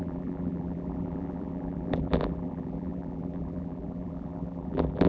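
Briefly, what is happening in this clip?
Car driving along a city road, heard from inside the cabin: a steady engine and tyre rumble.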